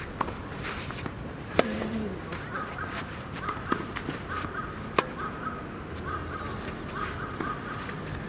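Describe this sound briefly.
Tennis ball struck by rackets during a rally.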